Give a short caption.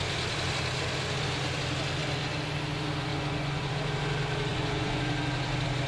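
1967 Chevrolet Nova SS's 327 cubic-inch four-barrel V8 idling steadily through its dual exhaust.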